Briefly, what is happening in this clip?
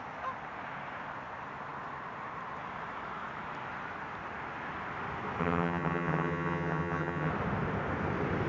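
Jet airliner passing overhead.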